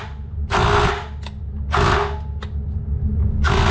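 DeWalt DC820 18-volt 1/2-inch cordless impact wrench hammering in four short bursts of about half a second each. It is working on the hex head of a seized water heater anode rod, which does not yet break loose.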